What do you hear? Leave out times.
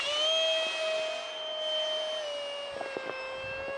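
70mm electric ducted fan of a foam RC jet whining in flight.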